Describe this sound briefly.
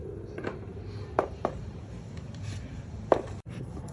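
Scattered light clicks and taps of kitchen utensils and dishes being handled, about eight in all, over a low steady hum.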